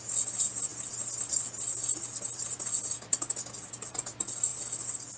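Dry bread dough ingredients (flour, sugar and salt) being stirred by hand in a stand mixer's bowl, a rapid, irregular run of light clicks and scrapes of the utensil against the bowl.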